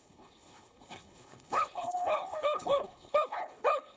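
A dog barking in a quick series of about seven barks, starting a little under two seconds in, one of them drawn out longer than the rest.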